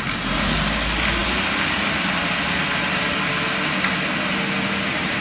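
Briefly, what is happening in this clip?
Diesel engine of a loaded fuel tanker truck labouring up a steep hill at low speed, mixed with other passing road traffic.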